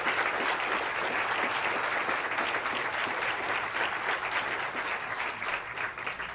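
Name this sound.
applause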